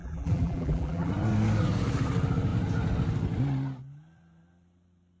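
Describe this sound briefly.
Jet ski engine running steadily under the hiss of churned water and spray.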